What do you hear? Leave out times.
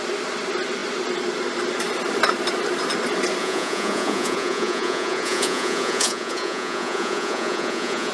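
Monoblock shrink-wrapping machine running with a steady mechanical hum.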